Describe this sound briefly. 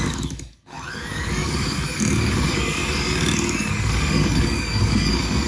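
Electric hand mixer running, its beaters churning through a thick peanut butter and cream cheese pie filling, a steady motor whine over a loud rumble.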